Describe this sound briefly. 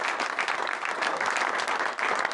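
A small crowd applauding, with many hands clapping densely and steadily.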